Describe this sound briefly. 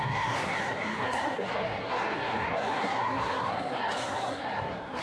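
A basketball bouncing on a hardwood gym floor during play, with scattered knocks over the voices and calls of players and spectators in a large gymnasium.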